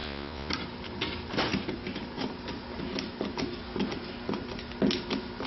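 A flathead screwdriver tightening a metal hose clamp around a trolling motor shaft: faint, irregular small clicks and scrapes.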